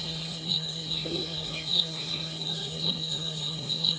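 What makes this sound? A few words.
cricket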